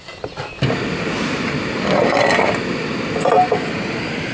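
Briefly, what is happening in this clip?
Light clinks and knocks of camp gear being handled.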